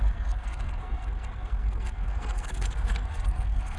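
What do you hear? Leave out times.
Car being driven, heard from inside the cabin: a steady low engine and road rumble from the tyres on an unpaved road.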